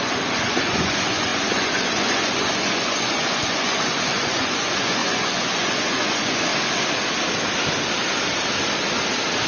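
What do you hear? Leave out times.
Steady rush of water from a waterfall and the stream below it in a narrow rock gorge.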